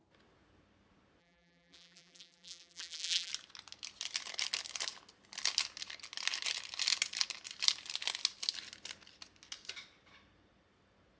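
Thin plastic bag crinkling as hands rummage in it and pull out metal jump rings. A busy run of rapid crackles starts about two seconds in, pauses briefly near the middle, and stops near the end.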